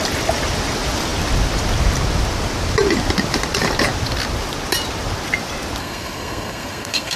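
Liquid poured from a vacuum flask into a stainless steel camping mug, followed by a run of metal clinks and clicks as the flask is handled; the sharpest click comes about four and a half seconds in.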